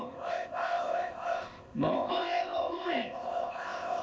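A group of voices giving a long, drawn-out chanted shout, twice. The first falls away right at the start. The second rises about two seconds in, holds for about a second, then falls off.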